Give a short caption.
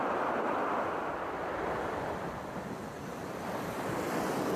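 Ocean surf surging up a beach of black basalt cobbles and drawing back, with the stones tumbling and clattering in each wave.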